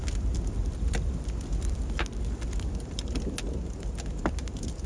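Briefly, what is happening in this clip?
Straw and dry twigs burning fast on a metal sheet over a wood fire: a steady low rush of flames with irregular sharp crackles and pops.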